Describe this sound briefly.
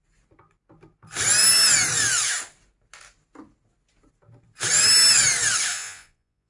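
Cordless drill-driver backing out screws in three short bursts, the motor whine rising and falling in pitch with each one.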